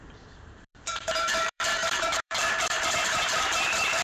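Loud, distorted sound of a protest street parade cuts in about a second in: a steady held pitched tone over dense noise, broken several times by brief dropouts in the audio.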